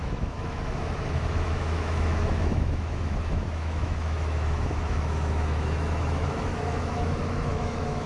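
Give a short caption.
Truck engine running under load on a mountain climb, its low hum stepping up and down in pitch as the revs change.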